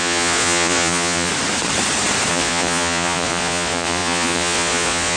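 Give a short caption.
Steady rain falling on a flooded street, with cars swishing through the standing water.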